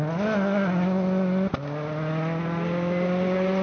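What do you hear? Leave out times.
2.0-litre turbocharged four-cylinder World Rally Car engines at full throttle on gravel: revs climb hard with sharp upshifts, about four in all.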